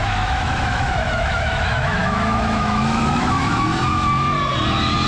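A drift car sliding under power: engine running hard and tyres skidding, with the engine note climbing about one and a half seconds in. A steady high whine from the chasing FPV drone's motors runs over it.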